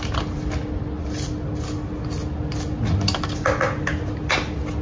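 Small plastic clicks and knocks as a plastic plant pot and its plastic saucer are handled, with three sharp clacks between about three and a half and four and a half seconds in.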